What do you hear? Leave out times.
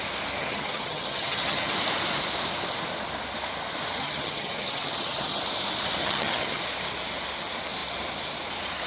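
Small waves breaking and washing up a sandy beach in a steady, surging hiss, with wind buffeting the microphone.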